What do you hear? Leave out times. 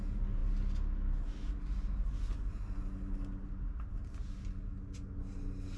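Pen scratching on paper in short strokes as an address is written on an envelope. Underneath, a steady low engine rumble, like a vehicle idling.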